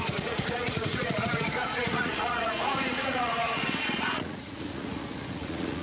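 Speedway motorcycle's single-cylinder engine firing and revving after a push start. It drops away about four and a half seconds in.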